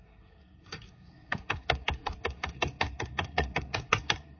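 Kitchen knife chopping fresh coriander on a wooden cutting board: a fast, even run of blade knocks on the board, about six a second, after a single knock about a second in.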